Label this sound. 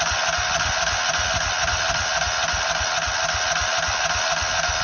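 engine starter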